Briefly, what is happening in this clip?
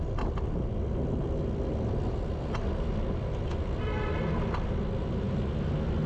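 Steady rush of wind and road noise while riding a bicycle through city traffic, with scattered clicks.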